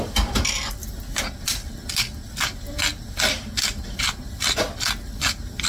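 Hand-twisted pepper mill grinding black pepper over raw chicken: a run of about a dozen short grinding strokes, roughly two a second, starting under half a second in.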